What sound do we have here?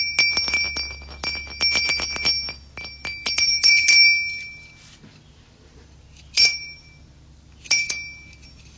bell ringing
I'm shaking a small hand bell to no rhythm in particular
bell, chime, ring, ringing